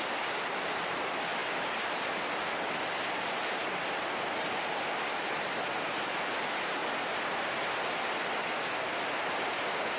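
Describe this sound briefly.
New York City subway train running on the steel tracks of a suspension bridge: a steady, loud rush of wheel and rail noise, with faint clicking over the rails.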